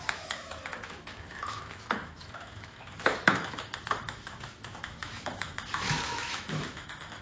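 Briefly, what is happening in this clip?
A ping pong ball bouncing and clicking on a ceramic tile floor as a cat bats it, an irregular run of sharp clicks.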